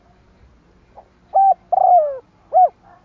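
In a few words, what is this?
dove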